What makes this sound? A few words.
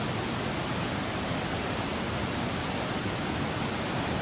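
waterfall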